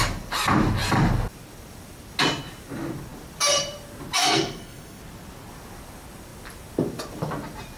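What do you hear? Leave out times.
Pocket-door frame being worked loose and pulled out of the wall: a run of quick scraping strokes, a louder scrape and rattle.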